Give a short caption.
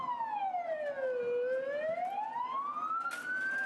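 Emergency vehicle siren wailing.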